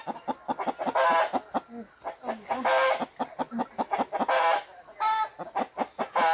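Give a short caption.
A chicken cackling.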